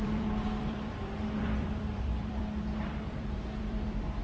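Steady machine hum with a constant tone over a low rumble.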